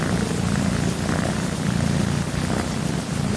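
A kitten purring steadily, a low rumble, as its chin is scratched.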